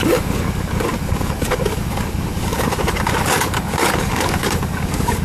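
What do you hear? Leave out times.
Rummaging in a nylon sports bag: fabric rustling and zip sounds in short bursts, with a few sharp clicks as a plastic Nerf blaster is handled and pulled out.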